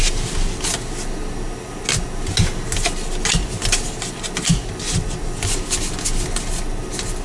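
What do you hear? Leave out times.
A stack of NBA Hoops basketball trading cards being flipped through by hand, each card snapping and sliding off the next in quick, irregular clicks.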